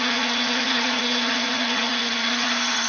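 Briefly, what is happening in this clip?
Skywalker AX2814 brushless outrunner motor driving a 6x9 plastic propeller, running at a steady high whine at about three-quarter throttle.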